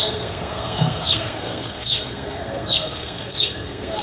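A small bird calling repeatedly, with five short high chirps that each fall in pitch, spaced roughly three-quarters of a second apart.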